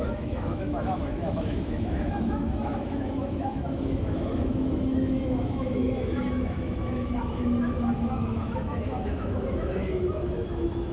Cl., Medellín, Antioquia, Colombia - Estación metro San Antonio
Información Geoespacial
(latitud: 6.247298, longitud: -75.569717)
Estación San Antonio
Descripción
Sonido Tónico: Bulla de gente hablando
Señal Sonora: Llegada del metro
Micrófono dinámico (celular)
Altura: 1,60 cm
Duración: 2:50
Luis Miguel Henao
Daniel Zuluaga